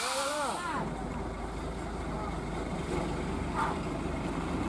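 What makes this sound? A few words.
truck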